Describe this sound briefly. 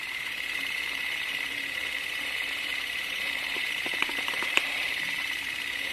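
Film projector running: a steady mechanical whirring clatter that fades in and out.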